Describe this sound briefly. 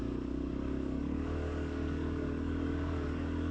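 Dirt bike engine running at low revs on a rough dirt trail.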